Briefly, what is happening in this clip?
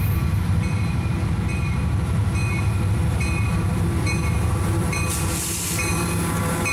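Diesel freight train locomotives running past with a steady low rumble while the air horn blows.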